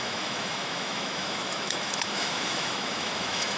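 Scissors snipping through a piece of leather strap: two sharp snips about a third of a second apart, then two faint ticks near the end.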